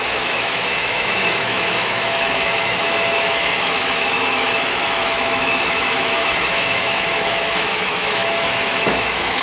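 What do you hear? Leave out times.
Hoover React Powered Reach upright vacuum running steadily over a tile hard floor: an even rush of suction with fixed high tones over a low hum.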